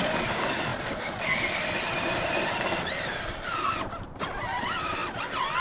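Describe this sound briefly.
Battery-powered Power Wheels Grave Digger ride-on toy driving, its electric drive motors and plastic gearboxes whining under the load of two riders over pavement and dirt.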